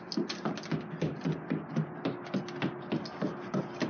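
Quick footsteps on wooden stairs and decking, about three steps a second, starting about half a second in.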